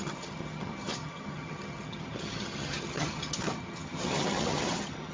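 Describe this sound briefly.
Cardboard shipping box being opened by hand: scattered knocks and taps on the cardboard.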